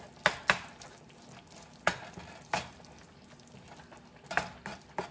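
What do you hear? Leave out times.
A wooden spatula stirs crushed tomatoes and browned meat in a nonstick frying pan.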